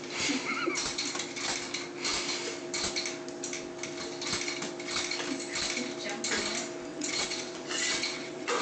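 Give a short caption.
Light, irregular clicks and taps of a baby bouncing in a doorway jumper, from the plastic seat and strap fittings and small feet on a tile floor, over a faint steady hum.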